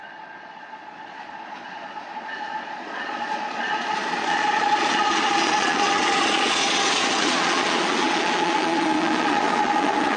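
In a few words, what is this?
diesel locomotive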